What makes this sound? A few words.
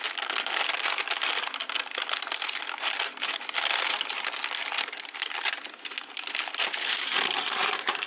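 tissue paper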